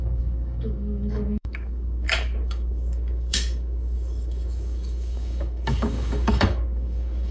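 Plastic clicks and knocks from handling a capsule coffee machine's hinged lid: two sharp single clicks, then a cluster of knocks and rattles toward the end as the lid is worked by hand, over a steady low hum.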